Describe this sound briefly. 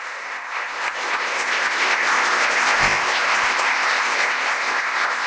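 Audience applauding in a concert hall.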